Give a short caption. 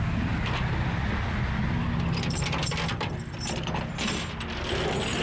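Diesel truck engine idling steadily.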